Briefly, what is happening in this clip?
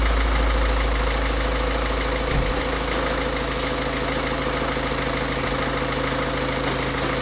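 A few light clicks and knocks.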